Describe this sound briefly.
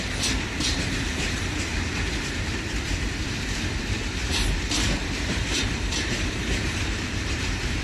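Freight train of flat wagons loaded with military vehicles rolling past slowly during shunting: a steady low rumble with irregular clicks and clacks from the wheels on the track.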